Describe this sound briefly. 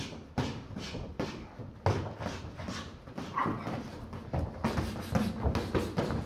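Boxing sparring.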